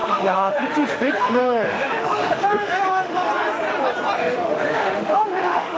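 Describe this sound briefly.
A crowd of many voices talking and calling over one another at once, an excited babble with no single voice standing out.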